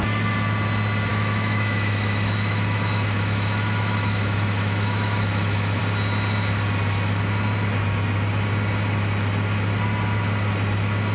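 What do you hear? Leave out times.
Steady, loud drone of a tractor engine and PTO-driven machinery as a forage box's beaters and conveyor unload chopped haylage.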